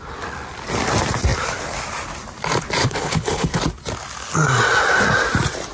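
Gritty scraping, crackling and clicking as a hand grips and works a small loose stone wedged in a crack between rough granite boulders. The sounds come in an irregular run from about half a second in, with a denser, breathier patch about four and a half seconds in.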